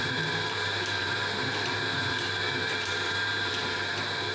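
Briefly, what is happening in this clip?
1850s Sharp & Stewart belt-driven slotting machine running and cutting metal.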